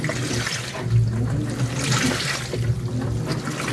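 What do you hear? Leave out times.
2012 LG top-load washer agitating a load.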